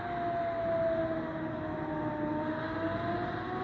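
Civil-defence air-raid siren wailing in the distance, its long tone falling slowly in pitch and then rising again, with a second siren tone gliding upward alongside it.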